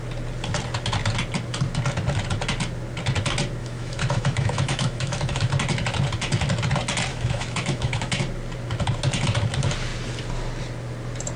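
Typing on a computer keyboard in quick runs of keystrokes, stopping about nine and a half seconds in, then a single click near the end, over a low steady hum.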